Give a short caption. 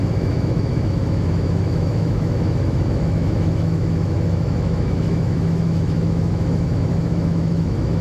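Diesel-electric banking locomotive running steadily, a loud continuous engine drone.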